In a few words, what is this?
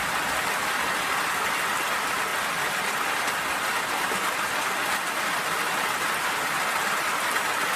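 rain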